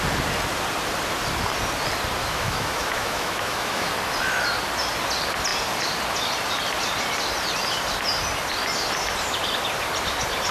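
Small birds chirping in quick, high calls over a steady background hiss, the chirps growing frequent from about four seconds in.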